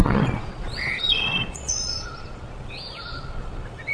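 Small songbirds calling with varied high chirps and short trills. A short, loud handling noise close to the microphone comes in the first half second.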